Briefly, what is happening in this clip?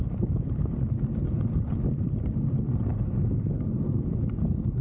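Mountain bike rolling over a bumpy grass trail: a steady low rumble with constant rattling and knocking from a handlebar camera on a loose mount, and wind on the microphone.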